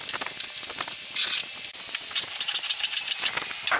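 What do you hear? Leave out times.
Hand bench plane cutting shavings off the edge of a board clamped upright.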